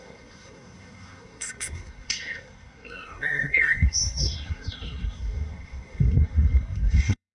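Birds chirping and calling in short, gliding notes, with low rumbling bumps on the microphone in the second half.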